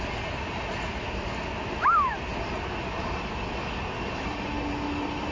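Passenger train coaches running on the track with a steady rumble. About two seconds in there is a short, loud squeal that rises and then falls.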